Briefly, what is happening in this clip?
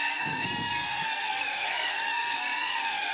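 Small GEPRC FPV quadcopter's motors and propellers whining, the pitch rising and falling continually as the throttle changes through quick manoeuvres. A few brief low rumbles break in along the way.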